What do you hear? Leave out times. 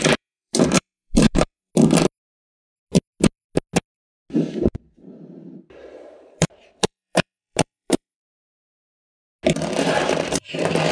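Small magnetic balls clicking sharply as they snap together, one at a time and in quick groups.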